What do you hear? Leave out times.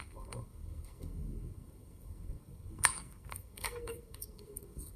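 Small plastic cosmetic bottles clicking and tapping as they are handled and their caps twisted, an irregular patter of light clicks with a few sharper snaps.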